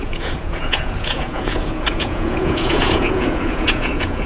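Close-miked eating: a mouthful of instant noodles slurped and chewed, with many short wet mouth clicks and smacks.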